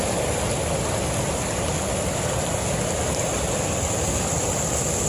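Pacific Ocean surf breaking and washing in at high tide, a steady rush of waves, with wind rumbling on the phone's microphone.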